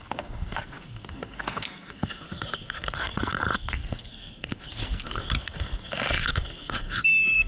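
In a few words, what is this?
metal detector pinpointer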